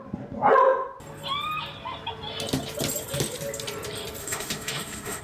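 A dog barks twice, loudly, about a second apart. Then a quieter jumble of clicks and faint short sounds follows.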